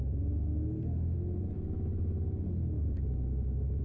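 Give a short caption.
Alexander Dennis Enviro400 bus's Cummins ISB 6.7 diesel engine pulling through its ZF Ecolife six-speed automatic gearbox in power mode.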